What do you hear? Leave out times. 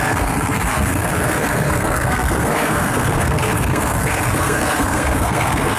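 Tuk-tuk (auto-rickshaw) engine running while riding along at speed, heard from on board under a loud, steady rush of noise that does not let up.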